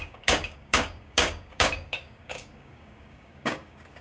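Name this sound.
hammer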